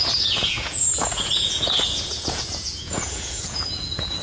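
Footsteps on a dirt forest trail, about one and a half steps a second at walking pace, with several songbirds calling, including a falling note at the start and a rapid series of high repeated notes in the middle.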